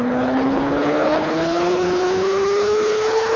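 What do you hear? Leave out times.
Yamaha R6's inline-four engine at high revs, heard from on board the bike, its high-pitched note sliding down and up with speed.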